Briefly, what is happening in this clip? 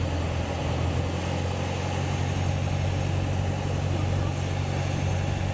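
Single-engine Piper PA-28 Cherokee's piston engine and propeller droning steadily, heard inside the cabin with a steady rush of air, while the aircraft is on final approach.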